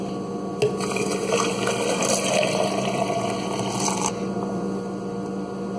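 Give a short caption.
Kitchen work during breakfast and French-press coffee making.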